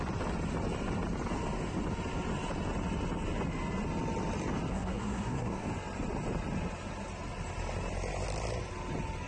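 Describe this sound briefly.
Massey Ferguson 260 tractor's three-cylinder diesel engine running steadily under load while pulling a heavily loaded soil trolley, with wind buffeting the microphone.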